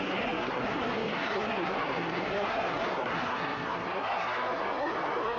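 Jet engines of a US Navy F-4 Phantom II, its twin J79 turbojets, running at takeoff power during a launch from an aircraft carrier. They make a loud, steady roar that dips briefly about three and a half seconds in.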